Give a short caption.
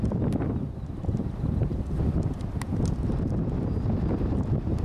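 Wind buffeting the microphone outdoors, a loud low rumble that swells and eases.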